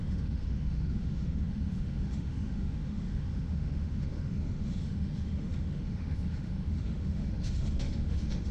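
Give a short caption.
Chicago 'L' rapid-transit train heard from inside the car: a steady low rumble of the train running on elevated track as it pulls into a station.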